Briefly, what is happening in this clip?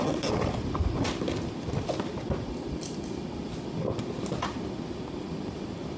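Toy packaging being handled and opened by hand: scattered clicks and knocks.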